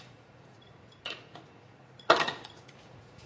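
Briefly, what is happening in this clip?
Plastic canning funnel knocking and clattering against glass canning jar rims while diced onion is pushed through it.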